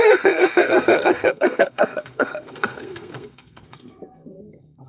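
Pigeons cooing in a rapid pulsing run that fades away about three seconds in.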